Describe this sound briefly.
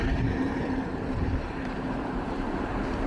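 Motor vehicles passing on a street.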